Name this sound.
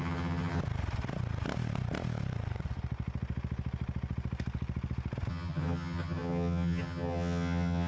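motorcycle engine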